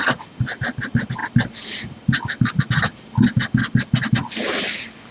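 Felt-tip marker writing on paper, faint: many short quick strokes as symbols are written, with a longer drawn stroke about two seconds in and another near five seconds.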